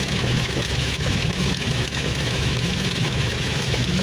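Heavy rain pelting the roof and windscreen of a moving car, heard from inside the cabin: a dense, steady hiss over the low rumble of the car on the wet road.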